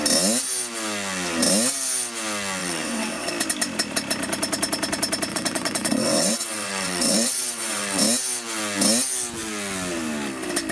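Fantic motorcycle's two-stroke engine revved in repeated throttle blips, pitch rising and falling each time, with a rattling, rasping clatter from the bottom end, which the owner takes for worn-out crankshaft bearings.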